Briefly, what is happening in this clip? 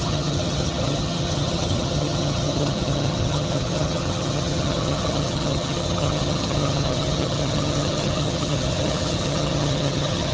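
Combine harvester running steadily while cutting and threshing wheat: a continuous heavy diesel engine note with a steady high whine above it.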